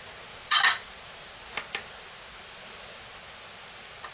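A small glass clinking against a hard surface as it is set down and handled: a sharp double clink about a second in, two faint taps near two seconds and a faint tick near the end, over quiet room tone.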